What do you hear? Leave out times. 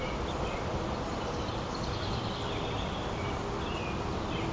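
Small birds chirping: many short, repeated high chirps and a few higher calls throughout, over a steady low background rumble of outdoor noise.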